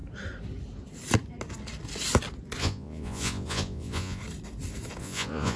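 Pokémon trading cards being flipped through by hand, cards sliding and flicking off the stack with short, soft clicks and rustles at irregular intervals.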